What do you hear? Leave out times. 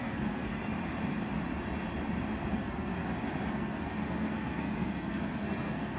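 Freight train of tank cars rolling past, a steady rumble of steel wheels on rail with some clickety-clack from the rail joints.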